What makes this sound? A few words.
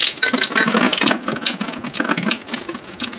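ratchet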